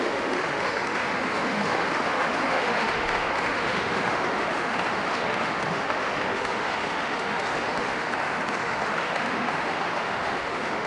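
Audience applauding steadily in a large show hall, easing off slightly near the end.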